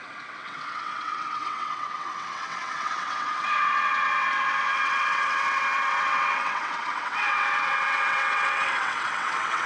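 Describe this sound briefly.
Model locomotive's DCC sound decoder playing a P class diesel sound through a small bass-enhanced speaker: the engine sound rises in pitch.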